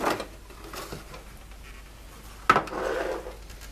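Plastic back cover of an old portable TV being worked loose and pulled off: a few light knocks and clatters, then a sharp knock near three seconds in followed by a brief scrape as the cover comes away and is set down.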